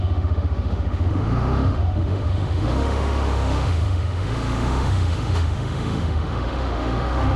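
Benelli TNT 150i's single-cylinder four-stroke engine running under way at low speed, its exhaust pulses quickening and slowing as the throttle is opened and eased. The sound cuts out for an instant near the end.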